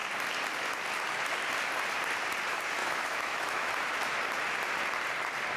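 Audience applauding: a seated crowd clapping steadily.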